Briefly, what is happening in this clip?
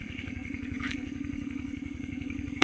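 A small engine running steadily in the background with a rapid, even low throb.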